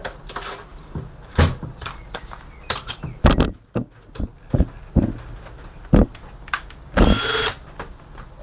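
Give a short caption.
Metal clicks, clunks and rattles of a desktop PC's steel case and drive cage being taken apart by hand.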